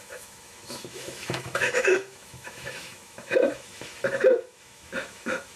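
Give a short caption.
A man sobbing in short, jerky gasping breaths.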